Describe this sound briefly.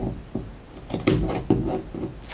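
Fabric scissors cutting along the curved edge of cotton wax-print fabric: short runs of sharp snips, with the cloth rustling as it is handled between them.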